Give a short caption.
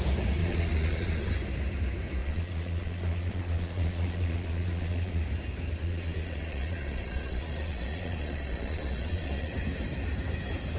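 Freight cars of a long mixed manifest train rolling slowly past, their steel wheels on the rails making a steady low rumble.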